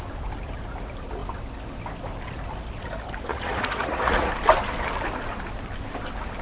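Small sea waves lapping and washing against shoreline rocks over a low steady rumble, swelling louder about halfway through.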